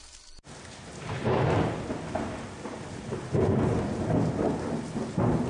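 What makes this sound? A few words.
thunderstorm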